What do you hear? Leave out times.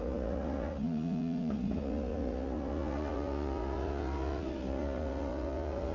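Kawasaki Ninja 300 parallel-twin motorcycle engine and exhaust under way, heard from the rider's seat.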